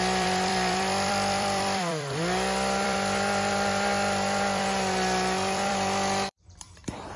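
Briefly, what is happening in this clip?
Poulan Pro two-stroke chainsaw running at high revs as it carves into a wooden log, holding a steady pitch.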